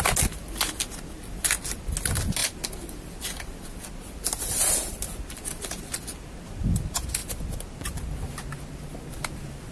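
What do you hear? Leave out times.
Scissors snipping through a cardboard-and-plastic blister pack, mixed with crinkling and clicking of the stiff plastic as a microSD card is freed from it. The snips and clicks come irregularly.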